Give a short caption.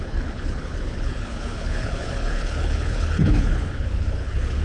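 A car driving past.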